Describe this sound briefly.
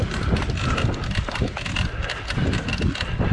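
Cyclocross bike rattling and clattering over a bumpy dirt course: many quick irregular knocks from the bike's chain and frame, with wind buffeting the microphone as a low rumble.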